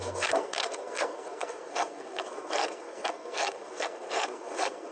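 Foam handlebar grip cover, wet with soapy water, squeaking and rubbing against the motorcycle's handlebar grip as hands twist and push it into place. The strokes come in an even rhythm of about two or three a second.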